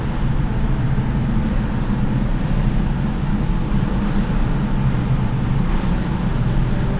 essen, forum for art and architecture, ventilation - essen, forum for art and architecture, ventilation
Walking down the stairway into the basement of the exhibition place - the humming of the ventilation.
Projekt - Klangpromenade Essen - topographic field recordings and social ambiences
Essen, Germany, 9 June 2011, 23:11